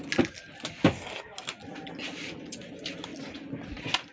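Shells of cooked alimasag (blue swimming crab) being cracked and pulled apart by hand: a run of irregular sharp clicks and snaps.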